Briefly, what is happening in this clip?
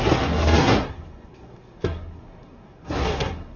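Electric arc welder laying a series of short tack and stitch welds on steel.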